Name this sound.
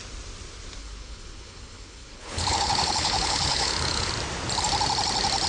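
bird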